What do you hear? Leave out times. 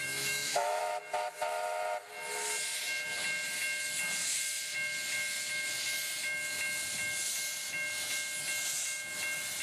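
Steam locomotive hissing loudly as it pulls away.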